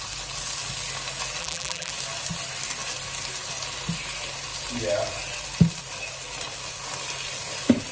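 Onion, garlic and carrot sizzling in a pan while a spatula stirs them, with two sharp knocks in the second half.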